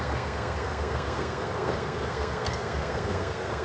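Steady low rumble and hiss, with a few faint clicks.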